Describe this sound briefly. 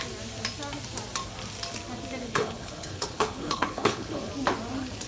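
Food sizzling steadily on a teppanyaki steel griddle, with about ten sharp, irregular metal clicks of a spatula striking and scraping the griddle.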